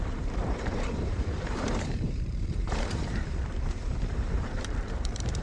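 Wind buffeting the microphone over the rolling noise of a mountain bike riding down a dirt trail, with a quick run of clicks about four and a half seconds in.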